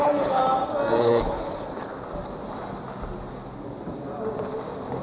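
Large-hall background with faint chatter between table tennis points. Near the end come a few sharp clicks of a celluloid ping-pong ball on bat and table as the next rally begins.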